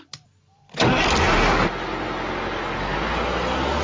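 A bus engine starts with a sudden loud burst about a second in, then runs steadily with a low hum.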